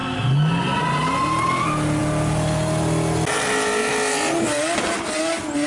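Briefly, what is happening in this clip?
Chrysler Valiant's engine revving hard during burnouts, the pitch rising and falling, with the rear tyres spinning and squealing against the track.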